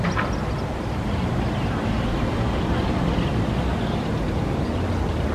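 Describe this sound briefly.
Steady low rumble of jet airliners passing high overhead, with a few faint high chirps.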